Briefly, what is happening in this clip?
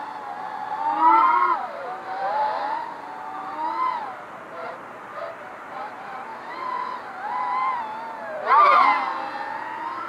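Eachine Wizard X220 racing quadcopter's brushless motors whining in flight, the pitch rising and falling with the throttle. There are several louder punches.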